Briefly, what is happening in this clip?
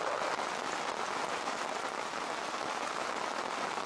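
Heavy rain drumming on a canvas tarp overhead: a dense, steady patter of drops.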